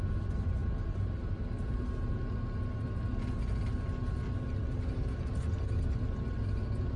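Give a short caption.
Cabin noise inside the upper deck of a Scania double-decker coach on the move: a steady low rumble of engine and road, with a faint steady hum above it.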